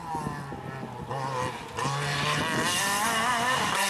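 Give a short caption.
Renault Clio rally car engine at full throttle, its pitch climbing through the gears.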